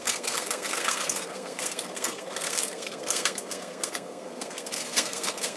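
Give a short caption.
Thin clear plastic bag crinkling in an unbroken run of short crackles as hands work it open to free a vinyl power cord.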